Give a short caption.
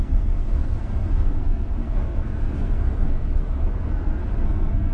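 UTTZ-6241.01 (MAZ-203T) trolleybus heard from the driver's cab while driving on a snowy road: a steady low rumble of tyres and body, with a faint even hum from the electric drive and a few light rattles.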